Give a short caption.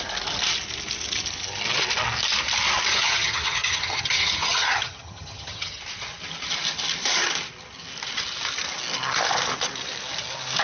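Battery-powered Trackmaster motorized toy trains running on plastic track: a continuous light clatter and rattle with scattered sharp clicks and knocks.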